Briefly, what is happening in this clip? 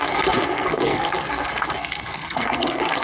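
Engine oil pouring out of the drain of the 8V71 two-stroke Detroit Diesel, the stream dying away to scattered drips.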